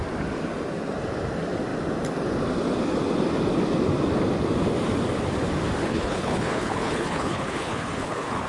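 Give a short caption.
Sea surf breaking and washing over a rocky reef shelf, a steady rush of water, with wind buffeting the microphone.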